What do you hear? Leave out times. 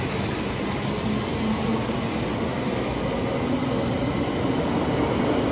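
JR West 700 series 7000 Rail Star shinkansen pulling out and accelerating past: its traction motors whine with several tones rising steadily in pitch over the wheel and rail noise.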